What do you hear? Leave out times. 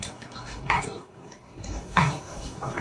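Water splashing and dripping in a homemade water-pressure fountain model.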